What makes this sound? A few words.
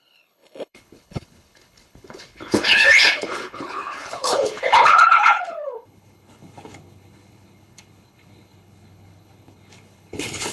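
cat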